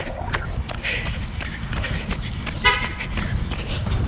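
Wind rumble and faint footfalls picked up by a chest-mounted camera during a run, with one short tooting tone, like a car horn, about three seconds in.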